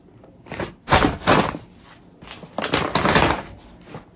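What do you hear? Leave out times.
A few scattered knocks and thuds from things being handled in a small room.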